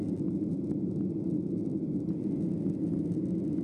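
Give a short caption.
Cabin noise inside a Boeing 737-800 climbing after takeoff: a steady, low-pitched drone from its CFM56-7B turbofan engines and the airflow over the fuselage.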